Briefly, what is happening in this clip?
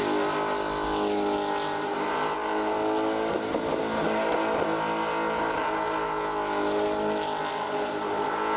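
Holden VX SS Commodore's V8 held near the limiter in a burnout, the rear tyres spinning and smoking on the bitumen. The engine note wavers up and down as the car circles, over a constant hiss from the tyres.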